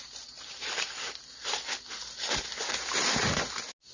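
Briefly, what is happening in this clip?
Bursts of rustling and crackling, like dry material being crumpled or pushed through, separated by quieter stretches.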